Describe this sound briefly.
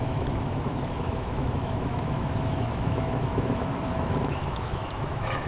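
A small wood fire of newspaper and kindling sticks catching in a rocket stove's firebox.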